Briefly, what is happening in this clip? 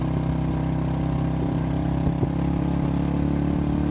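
Motorbike engine running under way.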